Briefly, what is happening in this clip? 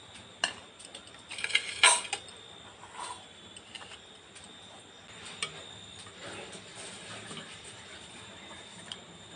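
Metal bowl and tumbler being set out on a ceramic plate: scattered clinks and knocks of tableware.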